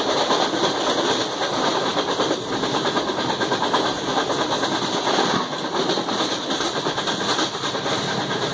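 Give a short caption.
Express passenger coach running at high speed, heard from inside at an open window: a steady rush of wheel and rail noise with faint clicks from the track now and then.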